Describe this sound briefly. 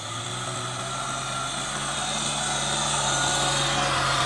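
Kubota M6040SU tractor's diesel engine working under plowing load.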